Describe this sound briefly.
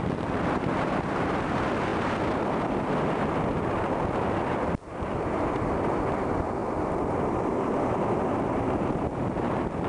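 Heavy wind rushing over the microphone of a camera mounted on a Suzuki Skywave 250 Type M scooter while riding, mixed with the scooter running along the road. The rush cuts out for an instant a few times.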